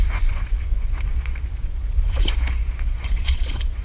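Shallow river water splashing and sloshing as a hooked carp thrashes at the surface, in irregular bursts that grow busier in the second half, over a steady low rumble.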